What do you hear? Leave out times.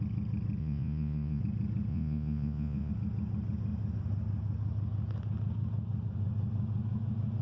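1984 Ford Mustang's engine idling steadily, an even low-pitched pulsing with no change in speed.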